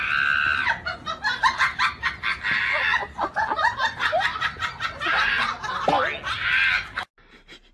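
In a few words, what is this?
laughter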